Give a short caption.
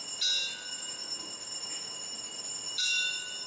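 Altar bells rung at the elevation of the host at Mass.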